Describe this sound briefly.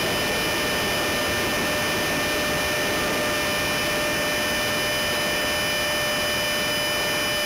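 F-4 Phantom jet noise and rushing airflow at a tail-mounted camera in flight: a loud, steady roar with a whine on top.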